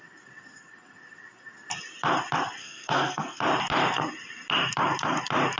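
A pestle pounding and mashing mango flesh in a mortar to make pulp: a quick run of wet strokes, about three a second, starting about two seconds in.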